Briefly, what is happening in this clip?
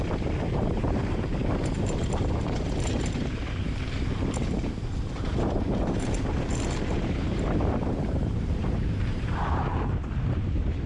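Wind rushing over an action camera's microphone as a mountain bike rides downhill at speed, with the tyres rolling on dirt and many short rattles and clicks from the bike over bumps.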